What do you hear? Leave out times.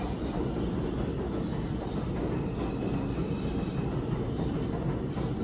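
New York City subway train moving through the station, a loud steady rumble of wheels on rails.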